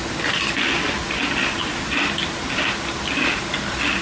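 Pringles potato crisps being chewed, a string of soft, repeated crunches about twice a second.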